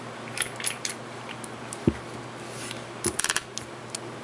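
Light clicks and taps from handling a glass nail polish bottle and its plastic cap, with a dull thump a little before halfway and a quick run of sharp clicks about three seconds in.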